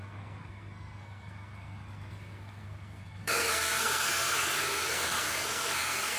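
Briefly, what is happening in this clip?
Hand filing of stainless steel frets on an ebony guitar fretboard.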